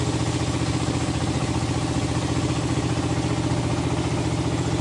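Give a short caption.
Engine of a wooden motorboat running steadily under way, its even drone unchanged throughout, over a constant rush of water splashing along the hull.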